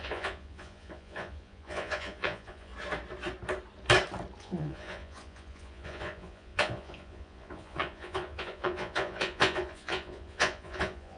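Aluminium slats of a roll-up camping table top clicking and clattering as the top is laid on and fitted onto its folding metal frame: an irregular string of sharp clicks and knocks, some ringing briefly, the loudest knock about halfway through.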